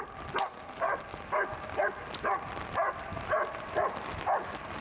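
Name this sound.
dog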